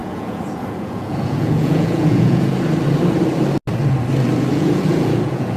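A low engine-like rumble that swells about a second in and holds steady, with the sound cutting out for an instant just before four seconds.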